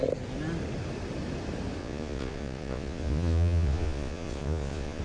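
Car driving on a rough, unpaved gravel road, heard inside the cabin: a steady low rumble of tyres and engine, swelling louder about three and a half seconds in.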